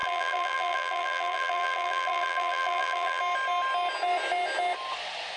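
Weather radio alert: a steady single-pitch warning tone over pulsing alarm beeps from the Midland weather radios, about two or three beeps a second. Both stop about five seconds in, leaving a brief hiss of radio static.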